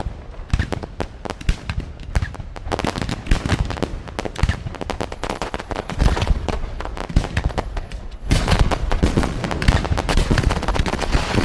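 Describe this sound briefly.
Fireworks display: rapid irregular crackling and popping of exploding shells and stars.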